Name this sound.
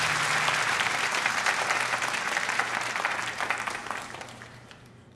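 applause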